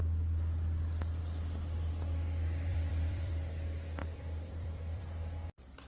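A vehicle engine running with a low, steady rumble that slowly fades, with a few faint clicks over it; it cuts off suddenly about five and a half seconds in, leaving quieter sound.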